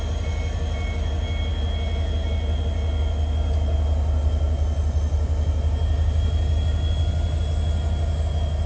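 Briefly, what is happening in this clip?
CFR class 64 diesel locomotive running under power as it moves past and away, hauling passenger coaches.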